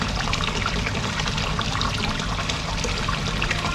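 Water trickling and splashing steadily, the running water of a koi pond.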